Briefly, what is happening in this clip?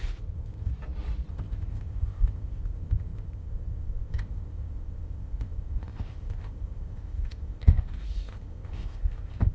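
Handling noise from a smartphone being moved and adjusted close to its microphone.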